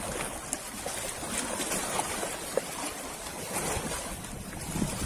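Ocean waves washing on the shore: a steady hiss of surf. Low rumbles of wind buffeting the microphone come in near the end.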